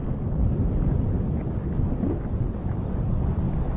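Steady deep rumble of an erupting volcano, with a few faint crackles scattered over it.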